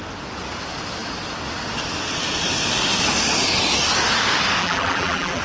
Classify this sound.
Sound effects > Vehicles